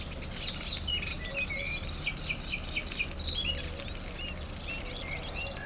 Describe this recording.
Here, 29 persons died because of a terrible tempest called Xynthia. All houses were destroyed. Now the place is a golf. You can here the very excited Eurasian Blackcap, the Eurasian Hoopoe (hou-hou-hou) and the Zitting Cisticola (zzi zzi zzi...).